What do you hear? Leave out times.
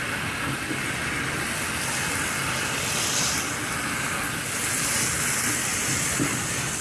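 Vegetables and spaghetti squash sizzling steadily in an electric skillet while being stirred with a silicone spatula, with faint soft scrapes of the stirring.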